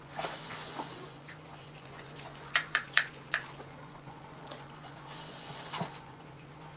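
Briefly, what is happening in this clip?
Shih-Tzu puppy snapping its jaws at soap bubbles: scattered sharp clicks and snaps of its teeth, with the patter of its paws on the floor, and now and then a short burst of hiss.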